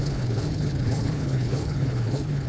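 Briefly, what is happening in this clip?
H2B-swapped Honda Civic's four-cylinder engine heard from inside the cabin while driving.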